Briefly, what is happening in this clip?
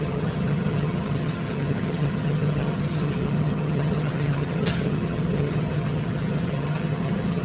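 A steady low rumbling noise with no clear events.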